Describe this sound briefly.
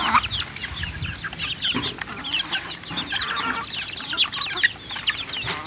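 A flock of native chickens clucking and calling continuously while they feed, many short high calls overlapping.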